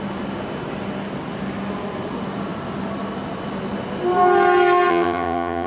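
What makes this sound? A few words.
train horn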